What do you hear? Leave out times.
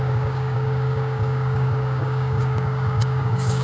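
Steady low hum.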